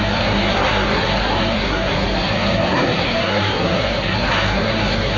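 Low steady electrical hum with background hiss from the recording, broken by a few faint clicks about a half, two and a half and four and a half seconds in.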